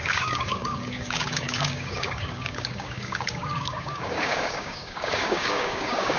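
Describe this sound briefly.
Water and mud splashing and sloshing, with many sharp wet slaps and clicks, as hands work through shallow muddy water catching fish.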